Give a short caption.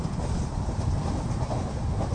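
Express passenger train running on the rails: a steady loud rumble with the clickety-clack of wheels over rail joints.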